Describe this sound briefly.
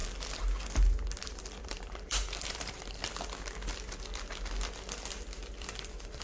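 Kit packaging being opened by hand: a cardboard sleeve and a clear plastic bag crinkling and rustling.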